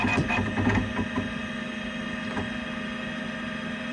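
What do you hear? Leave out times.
Macintosh SE computer running with a steady hum from its cooling fan and hard drive.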